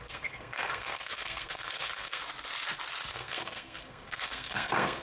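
Crinkly foil wrapper being handled and unwrapped from a small toy figure, a dense crackling rustle that starts with a sharp click about half a second in, eases briefly, then picks up again louder near the end.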